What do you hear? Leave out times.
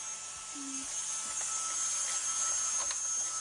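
KitchenAid Artisan stand mixer motor running steadily with a high whine, driving the slicer/shredder drum as cabbage is pushed through, with rough cutting noise that swells and fades.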